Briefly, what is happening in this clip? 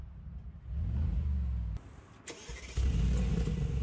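Mercedes-AMG G63's handcrafted 4.0-litre twin-turbo V8 exhaust being revved: a few quieter blips.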